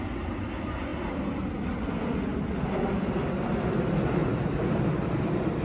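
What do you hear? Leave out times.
Twin-engine widebody jet airliner on final approach, passing low overhead with landing gear down.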